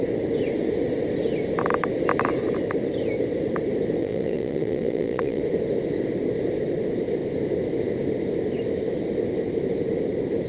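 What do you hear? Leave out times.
Steady rushing roar of a river in flood.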